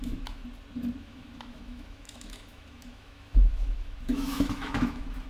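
Handling noise from a plastic-covered diamond painting canvas: scattered small clicks and crinkles, a sudden low thump about three seconds in, then a brief rustle of plastic film.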